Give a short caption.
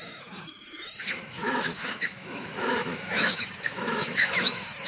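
Macaques calling: a dense, continuous run of short, high-pitched squeals and chirps.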